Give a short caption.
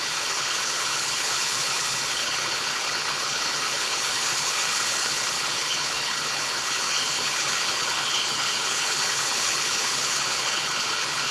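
Steady cockpit noise of a MiG-29 fighter in flight: its twin RD-33 turbofan engines and rushing air, heard inside the canopy as an even noise with a thin, steady high whine.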